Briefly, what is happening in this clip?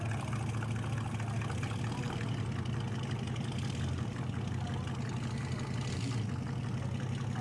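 Classic Opel's tuned engine idling steadily.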